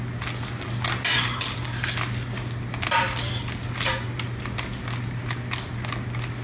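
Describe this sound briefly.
Plastic Rubik's cube layers being twisted by hand: irregular clicks and snaps as the faces turn, with now and then a louder click.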